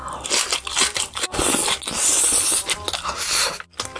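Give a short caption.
Close-miked ASMR eating: wet chewing and crunching of spicy napa cabbage kimchi and luncheon meat.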